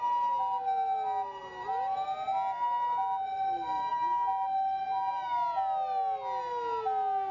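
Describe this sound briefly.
Sirens of several Japanese fire and rescue vehicles on emergency runs, wailing up and down and overlapping one another.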